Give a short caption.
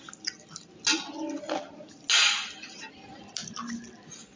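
Eating rice and crisp fried fritters by hand from a plate: soft chewing and small scattered clicks of fingers and food against the plate.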